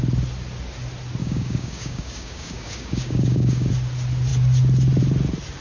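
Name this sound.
cat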